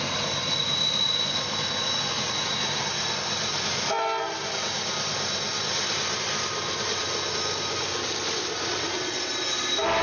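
CSX grain train passing close by, its lead GE AC4400CW and trailing EMD SD50 diesel locomotives running under load, with the rumble of wheels on rail. A locomotive horn sounds a brief chord about three and a half seconds in and again near the end.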